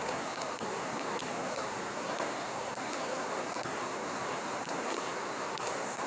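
Red squirrel gnawing a spruce cone: about a dozen sharp, crisp clicks at irregular spacing as its teeth snap and tear off the cone scales.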